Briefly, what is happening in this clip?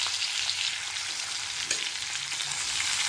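Hot oil sizzling steadily as cut potato, capsicum, onion and green chillies fry in a soapstone kal chatti, with a few faint clicks.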